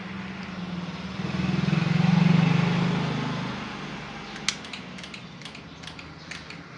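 A motor vehicle passing by, its low rumble rising to a peak and fading away over about four seconds. A quick series of sharp clicks follows.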